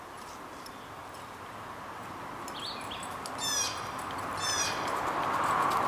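A songbird singing short phrases of quick, high, falling notes, twice in the second half, over a steady rushing noise that grows louder toward the end.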